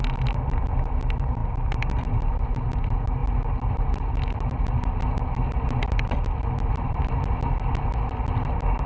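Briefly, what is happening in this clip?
Wind rushing over a bicycle-mounted action camera's microphone at about 20 mph, a steady low rumble with road and tyre noise underneath. Frequent small clicks run through it.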